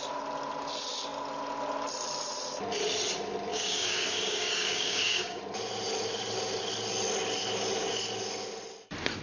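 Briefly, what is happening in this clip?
Bench drill press running a small abrasive wheel, its motor humming steadily, while a metal scabbard fitting is pressed against the wheel for a hissing grind that breaks off and starts again several times.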